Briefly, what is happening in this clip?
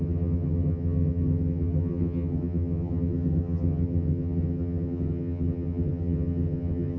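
Coach bus on the move: a steady low rumble of engine and road noise with a faint engine hum.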